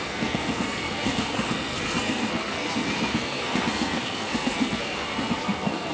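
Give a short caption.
Double-stack container freight train passing at close range: a steady rumble of wagons and wheels on the rails, with many short clattering peaks.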